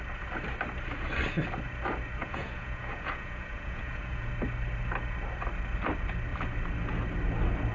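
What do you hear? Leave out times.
Irregular clicks and taps of a long screwdriver working in behind a plastic vehicle dashboard.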